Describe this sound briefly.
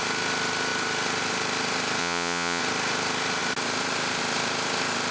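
Tecumseh engine on a walk-behind rotary lawn mower, running steadily at a constant speed.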